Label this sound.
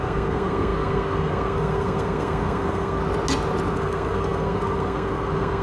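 induction cooktop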